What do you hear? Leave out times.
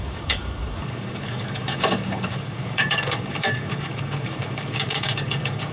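Scattered small metallic clicks and clinks as aluminium angle pieces and small machine screws are handled and set down on a steel-topped workbench.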